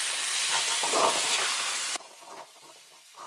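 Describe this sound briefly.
Seafood sizzling in a hot oiled wok as it is stir-fried.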